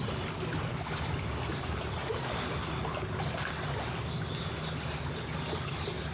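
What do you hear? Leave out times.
White-tailed deer wading and feeding in shallow pond water.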